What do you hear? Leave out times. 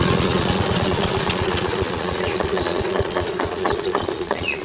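EM190 10 hp single-cylinder diesel engine running steadily, a fast even chugging of firing strokes.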